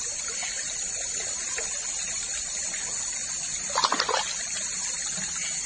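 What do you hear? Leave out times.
Steady rush of a shallow river flowing over stones.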